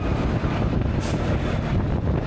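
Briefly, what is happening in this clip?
Steady loud rush of wind on the microphone of a camera riding a Honda Forza 350 scooter at speed, mixed with the scooter's single-cylinder engine and road noise.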